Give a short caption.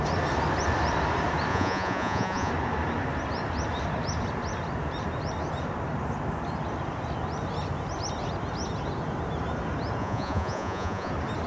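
Small birds chirping over and over above a steady low drone.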